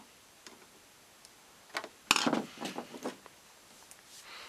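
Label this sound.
flyback transformer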